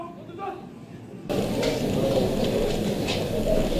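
A faint, distant man's voice, then about one and a half seconds in, a sudden jump to louder open-air crowd noise with a voice still mixed in.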